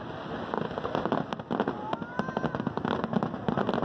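Aerial fireworks shells bursting in quick succession: many sharp bangs and crackles, several a second, with no let-up.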